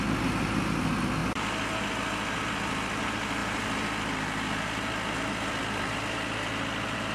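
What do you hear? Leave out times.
Tractor diesel engine running steadily under load while pulling a rotary tiller through flooded paddy mud.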